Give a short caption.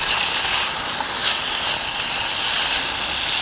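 Potato pieces and broccoli frying in oil in a pan on a single-burner gas camp stove: a steady sizzle that is being stirred with chopsticks. Its level shifts abruptly a few times.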